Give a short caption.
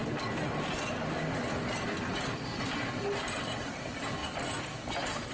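Manx Electric Railway open crossbench tramcar No. 32 running past close by.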